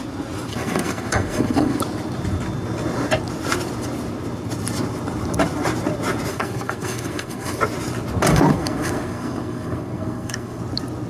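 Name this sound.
hammer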